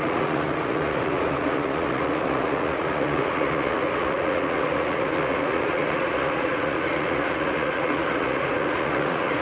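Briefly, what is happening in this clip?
Loud, steady running noise of a metro train in a tunnel, heard from inside the carriage.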